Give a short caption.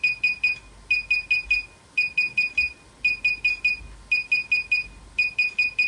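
DJI Inspire 1 remote controller beeping steadily while its firmware installs.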